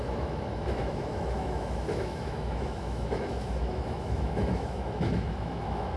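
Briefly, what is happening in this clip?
Hankyu commuter train running, heard from inside the car.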